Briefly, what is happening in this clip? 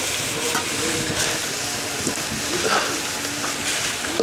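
A ladle stirring food frying in a large cooking pot, with a steady sizzle and several sharp knocks and scrapes of the ladle against the pot.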